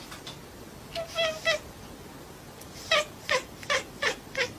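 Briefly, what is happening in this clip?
A cat mewing in short, high calls.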